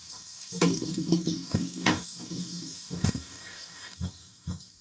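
Gujiya deep-frying in hot oil in a wok, a steady sizzle, with several sharp knocks of a metal spoon against the pan as they are turned and lifted out.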